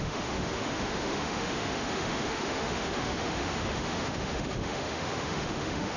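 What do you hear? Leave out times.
Big ocean surf breaking and washing over a rocky shore, a steady loud rush of white water, with wind buffeting the microphone.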